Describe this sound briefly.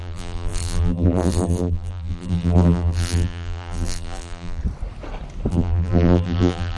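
Wind buffeting the microphone in uneven gusts, with water slapping against a plastic fishing kayak's hull and a few sharp clicks.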